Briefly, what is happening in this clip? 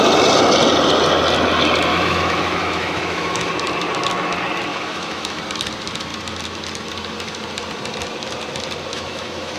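Sound decoder in a Dapol Class 52 'Western' model diesel locomotive playing the Western's twin Maybach diesel engines through an EM2 speaker as the train runs past.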